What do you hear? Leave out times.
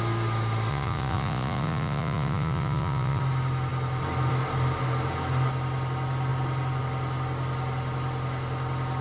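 Citroën Xantia 2.0's engine just started from cold after standing for about a year.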